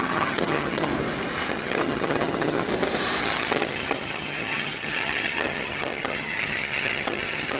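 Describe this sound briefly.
Many fireworks and firecrackers going off together, a dense, continuous rattle of bangs and crackling.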